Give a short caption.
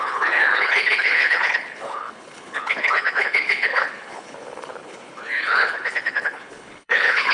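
Chorus of European frogs croaking in the mating season: long spells of fast pulsing croaks from many frogs, broken by short lulls.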